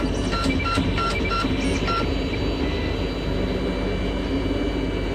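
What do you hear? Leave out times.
3D printer at work.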